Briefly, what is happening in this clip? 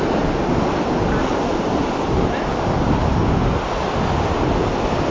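Surf washing onto a sandy beach, with wind buffeting the microphone in uneven gusts.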